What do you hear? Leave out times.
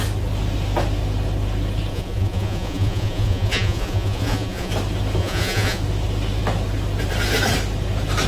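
Plastic-bagged ice candy being handled and laid into a chest freezer: scattered light knocks and rustles.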